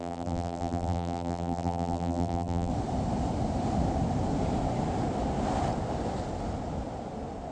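Wind buffeting the microphone in a steady rumble, mixed with the wash of the sea.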